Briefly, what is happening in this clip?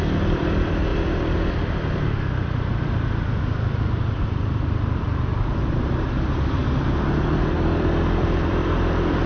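Honda PCX 125 scooter's single-cylinder engine running at low road speed in traffic, its pitch rising and falling several times with the throttle, over road and traffic noise.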